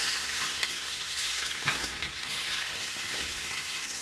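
Flour-coated lamb neck pieces sizzling in hot oil in a frying pan, a steady hiss, with a few light clicks around one and two seconds in.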